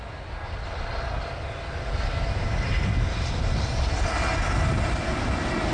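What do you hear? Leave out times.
JR Freight EH500 electric locomotive hauling a long container freight train past at speed.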